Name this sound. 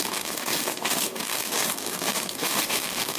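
plastic bag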